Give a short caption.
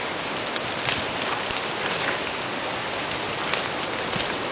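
Ground fire burning through dry leaf litter and undergrowth: a steady crackling hiss with frequent sharp pops.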